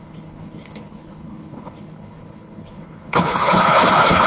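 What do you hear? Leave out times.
Yamaha 50 HP four-stroke outboard being cranked over by its starter for a compression test, throttle wide open.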